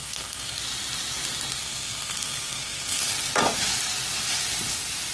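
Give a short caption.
Lamb chops and stinging nettles frying in butter in a pan, sizzling steadily. Metal tongs click against the pan a few times.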